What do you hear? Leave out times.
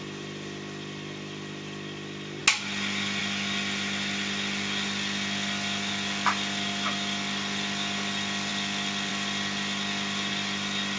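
Hot-air rework station's blower running steadily with a hum.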